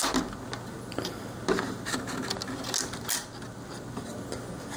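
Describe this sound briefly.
Irregular sharp clicks and taps of plastic and circuit-board parts being handled as an HP Pavilion DV7 laptop's ribbon-cable connectors are unhooked and its motherboard is worked loose from the case.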